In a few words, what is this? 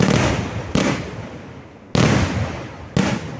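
fireworks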